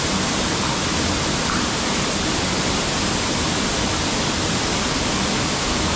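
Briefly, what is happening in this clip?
Steady, even rushing noise that holds at one level without breaks or changes.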